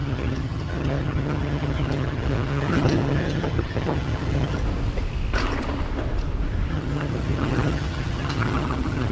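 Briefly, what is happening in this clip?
Wind rushing over an action camera's microphone as a Yeti SB140 full-suspension mountain bike descends a dirt trail, with a heavy low rumble throughout. Frequent sharp knocks and rattles from the bike and tyres hitting roots and rocks stand out over it.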